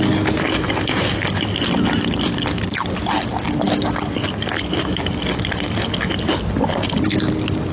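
Close-miked chewing and biting of a burger in a soft bun, with many irregular wet mouth clicks and smacks.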